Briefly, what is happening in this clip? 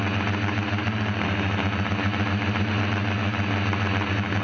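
DJI F450 quadcopter's four brushless motors and propellers buzzing steadily, heard close up from a camera on the drone's own frame. The pitch wavers slightly as the motors adjust their speed in flight.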